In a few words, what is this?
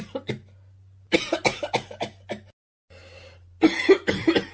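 cough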